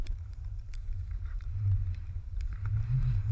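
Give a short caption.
Wind rumbling on the microphone of a pole-held action camera as a snowboarder rides down through deep powder, with a faint hiss of snow under the board.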